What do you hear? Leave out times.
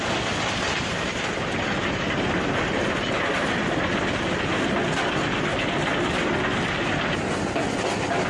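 Broken rock tumbling down a steel feed chute into a rock crusher.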